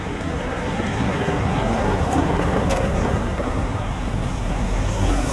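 Steady low rumble of city street ambience, with a few faint clicks.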